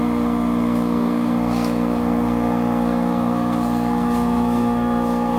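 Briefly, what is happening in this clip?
Countertop vacuum sealer's small pump running steadily, drawing the air out of a bag around a beef tenderloin; a weak pump that needs a long run to evacuate the bag.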